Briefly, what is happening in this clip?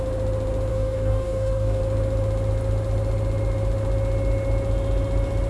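LG FHT1208SWL direct-drive front-load washing machine running its rinse cycle. A steady motor whine rises slightly in pitch over a low rumble from the tumbling drum.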